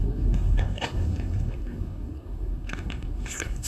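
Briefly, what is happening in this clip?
A Siamese cat licking and nibbling at denim trousers right by the microphone: an irregular scatter of short, crisp rasping clicks in clusters, with a low steady rumble underneath.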